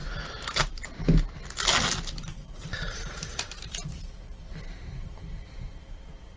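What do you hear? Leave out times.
Wrapper of a Panini Revolution basketball card pack being torn open by hand: a few short crinkles.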